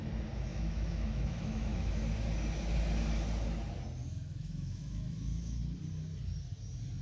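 Low engine rumble of a motor vehicle, with a rushing noise over it that drops away about halfway through.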